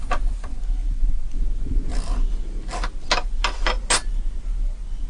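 Light clicks and taps of a steel ruler, a metal speed square and a pencil being handled and set down on a wooden workbench, with a soft scrape about one and a half seconds in and a quick run of clicks near the end.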